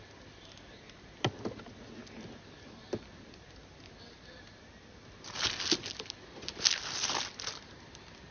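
A boxed vinyl figure in a clear plastic protector case is handled and turned over on bubble wrap. Two light taps come first, then two spells of plastic crinkling and rustling in the second half.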